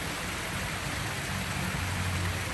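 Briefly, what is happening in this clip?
Small waterfall spilling over a rock ledge into a stony creek channel, a steady splashing rush of water.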